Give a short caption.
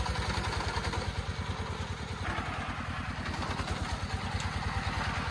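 Single-cylinder diesel engine of a loaded three-wheeled công nông farm truck running under load, with a fast, even thudding beat.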